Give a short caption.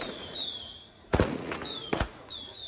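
Strings of firecrackers going off in dense, irregular bangs and crackles. Short high chirps that fall in pitch recur through the banging.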